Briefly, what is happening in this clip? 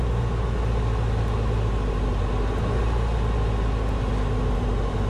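Light aircraft's piston engine running steadily on final approach to landing, under a steady rush of air.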